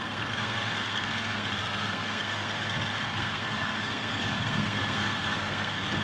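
Steady background hiss with a faint, thin high whine held at one pitch: room tone or recording noise.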